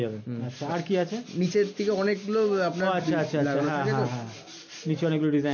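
Men's voices talking, over a continuous run of quick rubbing strokes. There is a short pause in the talk about two thirds of the way in.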